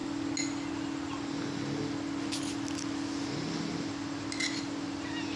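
A metal spoon clinks a few times against a small rice bowl as a toddler scoops and eats, over a steady low hum.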